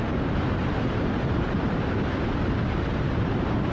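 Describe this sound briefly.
Steady, loud wind rush over the microphone of a Kawasaki Z1000SX ridden at motorway speed, with the motorcycle's running and road noise underneath.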